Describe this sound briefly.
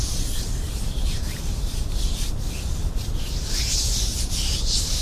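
Hands rubbing skin on skin close to the microphone.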